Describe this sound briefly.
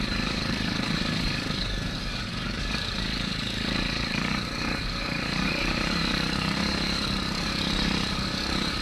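Trail motorcycle's single-cylinder four-stroke engine, a Honda XR250 Tornado engine bored out to about 300cc, running steadily at low speed as the bike rides along a dirt track, heard from on board.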